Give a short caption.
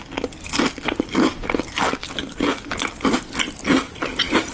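A crisp fried hash brown being bitten and chewed close to the microphone: a crackling bite.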